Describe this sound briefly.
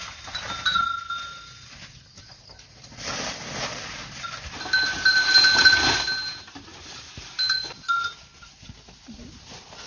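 Goats bleating while leafy branches rustle as they are pushed into a wooden goat pen.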